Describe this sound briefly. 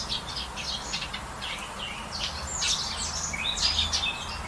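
Many small songbirds chirping and twittering continuously in quick, high-pitched notes, over a faint low rumble.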